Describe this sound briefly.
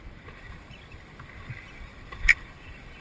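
Sea water sloshing against a small boat's hull while a spinning reel is cranked in short bursts to retrieve a lure.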